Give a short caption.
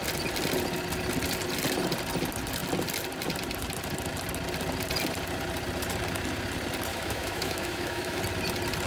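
Golf cart driving over bumpy grass: a steady motor drone with irregular rattles and knocks from the ride.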